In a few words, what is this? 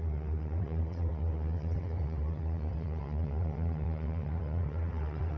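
cable car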